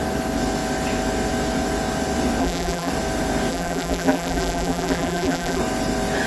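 Steady electrical hum over sliced onions and curry leaves frying in oil in a nonstick kadai, stirred with a wooden spatula, with a few faint scrapes.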